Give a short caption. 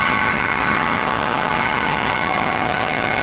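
Steady drone of ship engines and machinery, with several held whining tones over a low rumble.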